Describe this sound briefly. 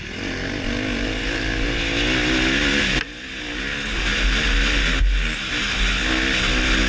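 Suzuki motocross bike ridden hard, heard from the rider's helmet camera: the engine revs up and falls off again and again as it accelerates and shifts around the track, over steady wind and track noise.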